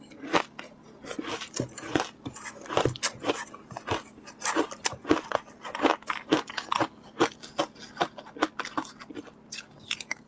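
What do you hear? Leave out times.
Shaved ice bitten and chewed close to a lapel microphone: a continuous run of rapid, crisp crunches and crackles.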